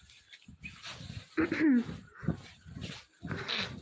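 A dog's short whining yelp that falls in pitch, a little under two seconds in, followed by a couple of shorter, fainter yelps. Faint rustling of cotton fabric being handled sits between them.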